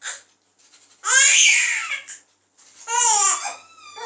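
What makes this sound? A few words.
baby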